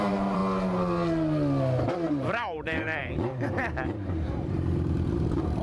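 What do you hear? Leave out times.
Yamaha XJ6 inline-four motorcycle engine slowing down, its pitch falling steadily as the throttle is closed.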